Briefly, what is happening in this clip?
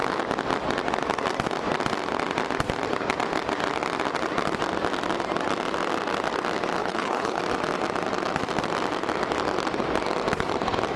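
Aerial fireworks shells bursting in a continuous, rapid barrage, a dense run of bangs and crackles with no pause.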